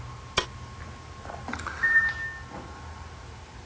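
A single sharp mouse click about half a second in, then a brief, faint high beep about two seconds in, over quiet room tone with a faint steady whine.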